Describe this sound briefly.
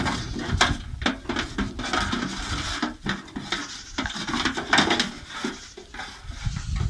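Goat kids scrambling over a metal wheelbarrow: many uneven clicks and knocks of hooves and mouths on the metal pan, with an occasional short goat bleat.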